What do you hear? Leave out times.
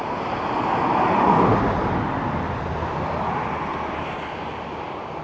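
A road vehicle driving past on the highway.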